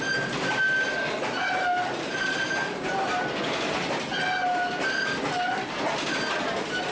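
Passenger train cars rolling along the track, heard from the gangway between cars: a loud, steady running rumble with short, high metallic squeals about twice a second, irregularly spaced.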